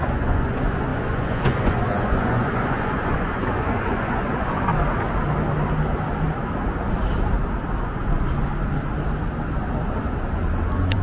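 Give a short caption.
Downtown road traffic: cars passing along the avenue, a steady hum of engines and tyres that swells and eases.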